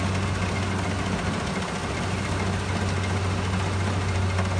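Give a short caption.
Small tracked rice combine harvester running steadily while cutting rice: a constant engine drone with the clatter of its machinery.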